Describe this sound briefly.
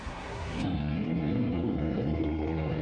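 Enduro dirt bike engines revving hard under load, pitch rising and falling with the throttle.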